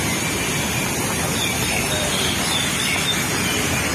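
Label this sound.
birds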